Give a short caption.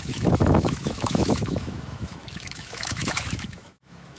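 Hands squeezing and crumbling soft sand-cement chunks under water in a basin: continuous trickling and sloshing, with louder bursts of splashing now and then.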